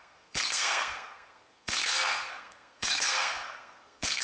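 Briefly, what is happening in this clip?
Inland M30-P, an M1 carbine action in .30 Carbine, fired through a Bowers VERS 9S suppressor.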